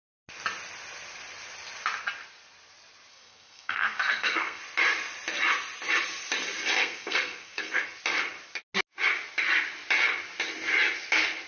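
Metal spoon stirring and scraping frying onions and tomatoes around a clay pot, with a light sizzle. From about three and a half seconds in, the scrapes come in a steady rhythm of roughly two strokes a second.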